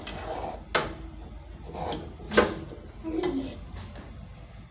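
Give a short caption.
A metal slotted spatula clinking and scraping against a metal cooking pot while cooked biryani rice is mixed.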